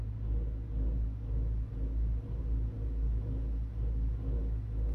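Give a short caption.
Low, uneven rumble inside a moving ropeway gondola cabin, with a faint steady hum underneath.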